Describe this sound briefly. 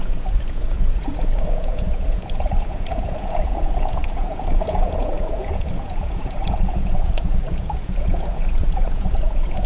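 Muffled water noise heard underwater: a steady low rumble with gurgling and sloshing that swells and fades, and faint scattered clicks.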